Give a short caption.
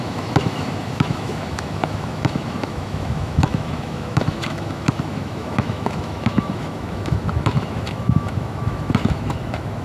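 Basketball bouncing on a hard court as a player dribbles.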